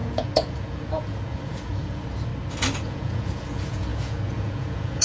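Pieces of frozen crumbled minced meat clicking as they drop into a cast iron skillet, a quick run of clicks at the start, one tap near the middle and more clicks starting again near the end, over a steady low hum.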